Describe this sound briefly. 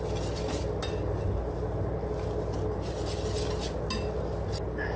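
Wire whisk beating a thin chickpea-flour and water batter in a glass bowl, its wires clinking and scraping against the glass, with a few sharper taps.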